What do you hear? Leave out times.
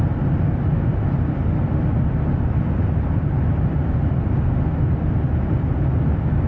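Steady, even low drone of airliner jet engine noise, a deep rumble with no changes in pitch or level.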